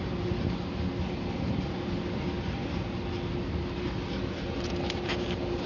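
Commercial laundry machines running: a steady low mechanical rumble with a constant hum, and a few light clicks about four and a half seconds in.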